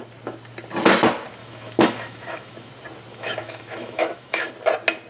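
Chainsaw crankcase and small parts being handled on a steel workbench: two sharp knocks, one about half a second in and one about one and a half seconds in, then a run of lighter clicks and scrapes as parts are fitted into the case.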